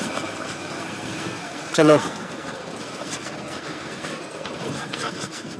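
Motorcycle running steadily at low speed while crossing a shallow, muddy river ford and its gravel bed.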